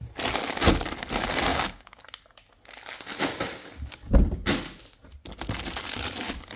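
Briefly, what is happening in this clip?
Plastic food packaging crinkling and rustling in bursts as a hand rummages through groceries in a cardboard box.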